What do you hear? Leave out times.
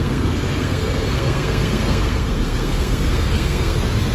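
Scania K230UB bus drivetrain heard through an open floor hatch: the ZF Ecomat IV 6HP504C automatic gearbox and the 9.3-litre Scania DC09 engine running under way.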